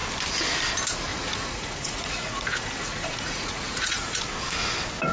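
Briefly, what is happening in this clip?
A handful of light metallic clicks and clinks, spaced irregularly, as a disc brake caliper with its pads is handled and worked onto the rotor and mounting bracket.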